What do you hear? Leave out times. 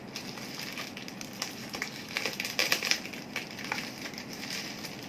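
Bubble wrap and packing tape on a cardboard box being handled and picked at: irregular crinkling with many sharp crackles.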